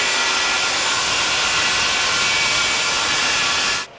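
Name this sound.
circular saw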